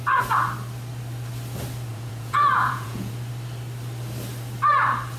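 A bird calling three times: short harsh calls about two seconds apart, over a faint steady low hum.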